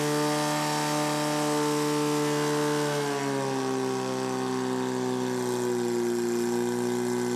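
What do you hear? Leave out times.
Portable fire pump's engine running hard as it drives water through the attack hoses, a steady pitched hum.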